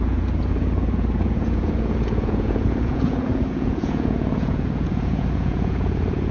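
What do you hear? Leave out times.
Distant US Coast Guard MH-60T Jayhawk helicopter, a steady low drone of its twin turbines and rotor.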